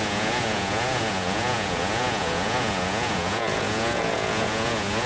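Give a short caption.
Old two-stroke chainsaw running under load as it rips lengthwise along a log of hard marsawa batu wood. The engine note runs continuously, its pitch wavering rapidly up and down throughout the cut.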